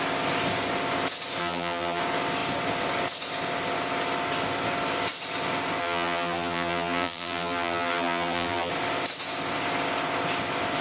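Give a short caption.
HMK1600 edge-spout doy pack machine running steadily.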